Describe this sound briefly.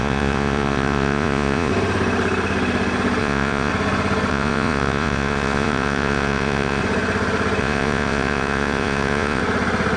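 Suzuki Address V50 scooter's 49cc fuel-injected four-stroke single-cylinder engine idling steadily.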